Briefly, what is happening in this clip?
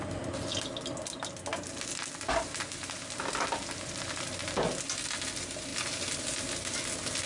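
Eggplant slices sizzling in oil in a non-stick frying pan, stirred with chopsticks that click and knock against the pan now and then.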